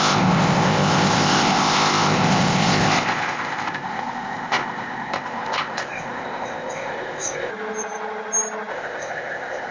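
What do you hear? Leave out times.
Semi-automatic concrete hollow block machine in operation.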